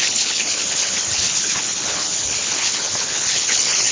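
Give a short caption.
Small creek waterfall.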